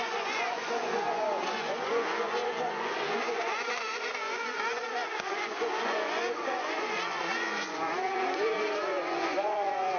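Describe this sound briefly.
Several Supersprint autocross buggies racing on a dirt track, a pack of engines revving up and down through the corners, the pitch rising and falling as the cars accelerate and lift.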